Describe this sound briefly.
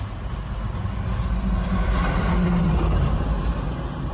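A road vehicle passing close by.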